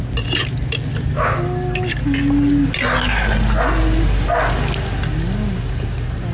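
A metal ladle stirring pieces of tilapia in a pan of simmering coconut milk, scraping and clinking against the pan a few times, loudest about two and a half seconds in, over a soft simmering sizzle.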